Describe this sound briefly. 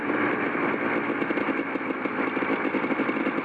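Dirt bike engine running steadily while riding a gravel trail.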